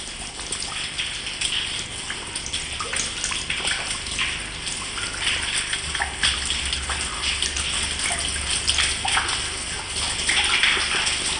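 Water dripping and trickling: many irregular drops and small splashes over a steady hiss.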